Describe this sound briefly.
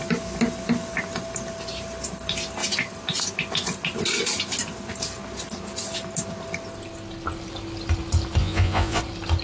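Oil sizzling and crackling around a flatbread shallow-frying in a pan.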